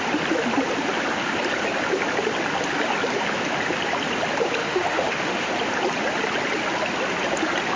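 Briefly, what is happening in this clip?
A shallow river running steadily over rocks, an even rushing of water.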